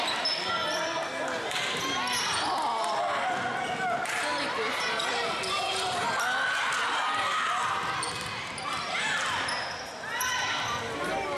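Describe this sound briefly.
Sounds of a girls' basketball game in a school gym: a ball bouncing on the hardwood and voices of players, coaches and spectators shouting and talking throughout.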